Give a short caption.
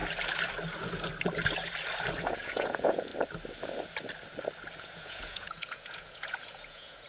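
Kayak paddle strokes: water splashing and dripping off the blades.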